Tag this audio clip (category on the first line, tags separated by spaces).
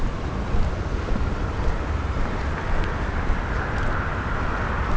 Soundscapes > Urban
2025 81000 Albi City Early Early-morning France FR-AV2 french hand-held handheld market Mono morning NT5 Occitanie Outdoor people Rode Saturday Single-mic-mono Tarn Tascam urbain walking walk-though walkthough Wind-cover WS8